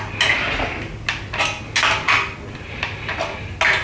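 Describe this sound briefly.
Irregular metallic clicks and clinks, some ringing briefly, from a hand tool working the handlebar stem bolt while the handlebars are fitted and tightened on a child's bicycle.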